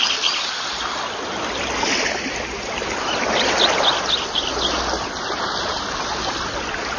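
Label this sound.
sea waves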